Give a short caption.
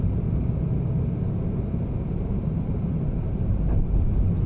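Otokar Kent C city bus driving, heard from inside the passenger cabin: a steady low rumble of engine and road noise, with a couple of faint clicks.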